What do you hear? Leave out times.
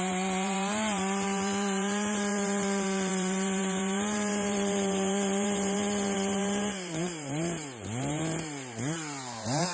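Stihl 064 AVEQ two-stroke chainsaw, 1990 build.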